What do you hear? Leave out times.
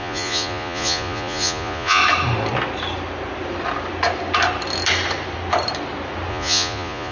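Hand ratchet wrench clicking in short bursts while tightening the connecting-rod cap nuts inside a John Deere two-cylinder engine.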